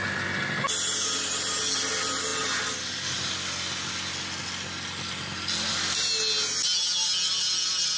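A power tool running on steel, a continuous hissing noise over a steady low hum, its sound changing abruptly several times.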